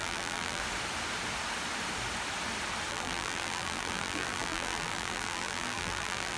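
Shallow garden stream running over stones, with a small cascade falling over rock steps: a steady, even rush of water.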